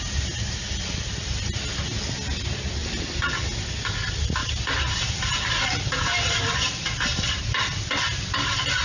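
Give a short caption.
Butter sizzling as it melts in a hot frying pan, with a steady hiss. Metal tongs push it around, clinking and scraping against the pan in short bursts of sharp clicks.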